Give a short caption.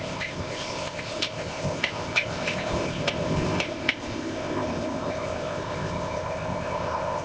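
Garlic frying in oil in a steel wok over a gas wok burner: the burner's steady low rumble under sizzling.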